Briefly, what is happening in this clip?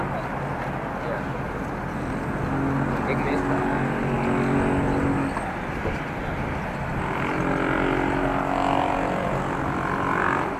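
Steady rush of wind and tyre noise on a microphone carried on a moving bicycle.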